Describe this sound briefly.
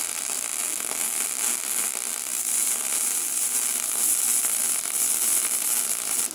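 Gas-shielded MIG welder arc crackling and hissing as beads are run on an exhaust header pipe.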